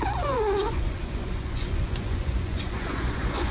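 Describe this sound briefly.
Sleeping cat snoring faintly.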